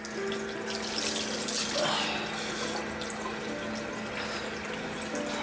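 A sharp click right at the start, then a tap running into a sink while water is splashed onto a face, the splashing uneven and loudest about one and a half seconds in.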